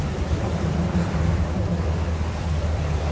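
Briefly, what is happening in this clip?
Motorboat under way: a steady low engine drone under wind buffeting the microphone and water rushing past the hull.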